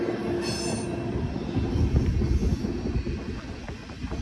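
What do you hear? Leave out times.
Freight train running, heard up close from a car's end platform above the wheel truck: a loud, steady rumble and clatter of steel wheels on the rails.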